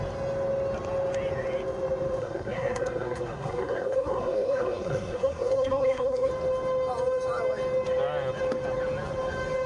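Outdoor tornado warning siren sounding one steady, held tone whose pitch sags slightly, warning of the approaching tornado. It is heard from inside a moving vehicle over low road rumble.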